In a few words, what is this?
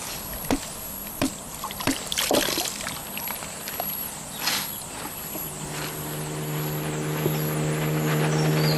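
boat motor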